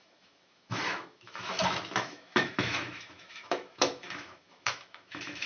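Hands handling a metal fluorescent light fixture and its wires: a run of light clicks and knocks with rustling between them, starting about a second in.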